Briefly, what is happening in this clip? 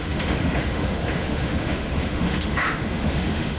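Steady outdoor hiss with a low rumble, broken by a few short sharp taps.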